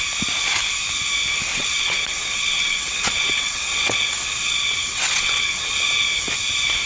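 Steady high-pitched drone of insects in the tropical garden, with scattered crunches and clicks of footsteps on dry leaf litter; two sharper clicks come about a second apart in the middle.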